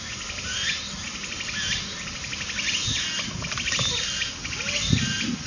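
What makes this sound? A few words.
animal call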